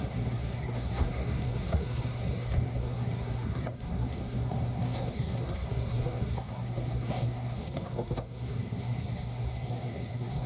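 A steady low machine hum with scattered light clicks and clatter over it.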